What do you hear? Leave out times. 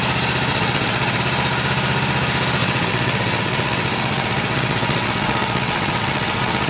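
Woodland Mills HM130 Max portable bandsaw mill running steadily at a constant speed as its blade is pushed through an oak log, cutting a slab.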